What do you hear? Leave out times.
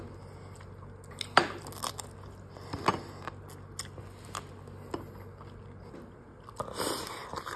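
A person eating close to the microphone: chewing and biting, with scattered sharp clicks and crunches.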